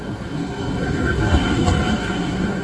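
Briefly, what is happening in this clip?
Electric multiple unit passing close by on the station track, with the steady whine of its traction motors over the rumble of wheels on the rails.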